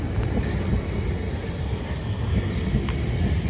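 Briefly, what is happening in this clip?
South Western Railway Class 450 Desiro electric multiple unit running past along the platform: a steady rumble of wheels on rails with a few faint clicks.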